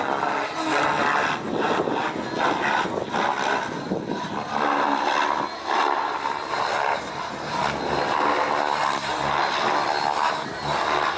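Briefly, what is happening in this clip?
Align T-Rex 700 radio-control helicopter flying 3D aerobatics.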